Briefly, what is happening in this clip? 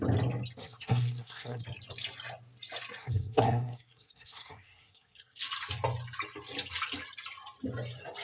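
Tap water running and splashing in an aluminium pressure-cooker pot as it is rinsed and scrubbed by hand in a stainless steel sink, with irregular knocks and bumps of the pot against the sink.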